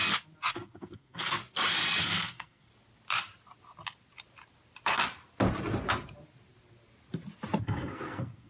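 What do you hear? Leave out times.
Cordless drill-driver spinning in four short bursts as it backs screws out of the speaker cabinet's metal control panel, with small clicks between bursts.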